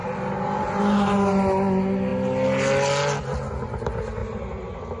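Historic touring car racing engines at full throttle, rising in pitch as they accelerate past, then dropping off sharply about three and a half seconds in and fading away. A short sharp click about four seconds in.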